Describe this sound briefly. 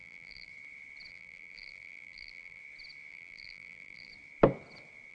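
Night crickets: a steady high insect trill.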